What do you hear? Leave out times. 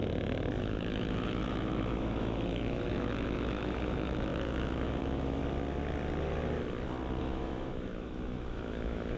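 Yamaha WR155R's single-cylinder engine running under way, its revs rising and falling with the ride.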